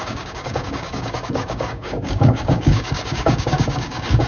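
Sandpaper rubbed over a Vespa glovebox in quick, repeated back-and-forth strokes. It is scuffing the surface dull to key it for fibreglass.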